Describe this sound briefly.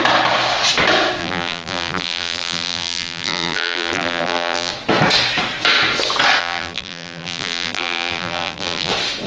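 Skateboard on a concrete floor: wheels rolling with a rough grinding noise, broken by repeated sharp clacks and slaps as the deck is flipped and comes down on the concrete.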